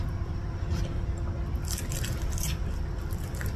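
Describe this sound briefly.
Close-miked eating sounds: a person chewing and handling nasi lemak with fried chicken by hand, with wet smacks and sharp little clicks scattered throughout. Under them runs a steady low hum.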